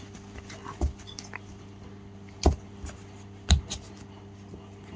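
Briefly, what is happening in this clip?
A small stack of cards being shuffled one-handed: irregular soft flicks and taps of card on card, over a faint steady hum.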